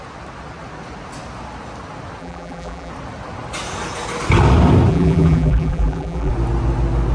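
Dodge Charger R/T's 5.7-litre Hemi V8 remote-started in a concrete parking garage. A short crank about three and a half seconds in gives way to a loud catch and flare, then the engine settles into a steady idle.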